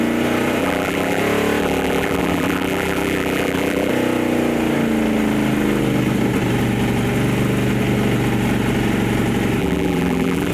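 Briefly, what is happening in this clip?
Supercharged 289 V8 engine of a 1958 Packard Hawk running with the hood open.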